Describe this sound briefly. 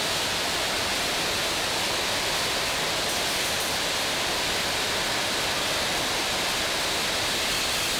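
Steady hiss of a running vial powder-filling line, with no distinct clicks or rhythm.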